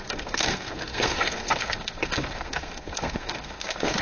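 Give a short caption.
Grapevines being hand-pruned: irregular sharp snips of pruning shears cutting old vine wood, with the rustle and crackle of dry cut canes and crunching steps on loose lava stone.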